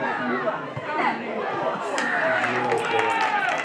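Several voices shouting and calling over one another across a football pitch, with a cluster of sharp clicks in the second half.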